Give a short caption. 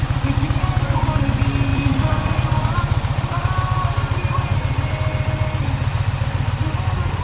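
Indian Challenger Dark Horse's V-twin engine idling steadily, with a fast, even low pulse.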